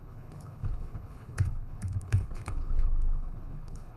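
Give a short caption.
Typing on a computer keyboard: irregular runs of key clicks with short pauses between them, and dull low thuds on the desk.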